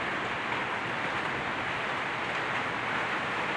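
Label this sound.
rain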